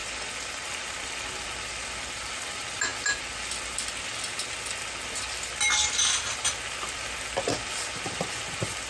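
A steady low sizzling hiss from cooking on the stovetop. Over it, a spoon clinks against a dish in short clusters about two and a half, five and a half and seven and a half seconds in, as when stirring cornstarch into water.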